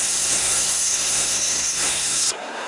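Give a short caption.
Ryobi single-action rotary polisher with a sponge buff and fine compound, running on a car's painted roof panel.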